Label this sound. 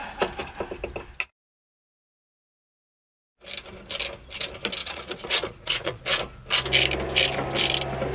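ratchet wrench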